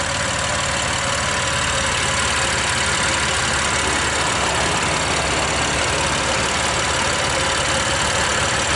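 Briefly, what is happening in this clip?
A BMW M3's 3.0-litre twin-turbocharged inline-six idling steadily.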